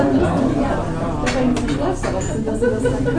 reimanns eck, lister meile 26, 30161 hannover